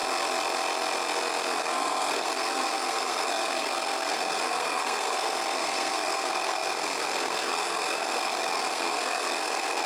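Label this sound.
air compressor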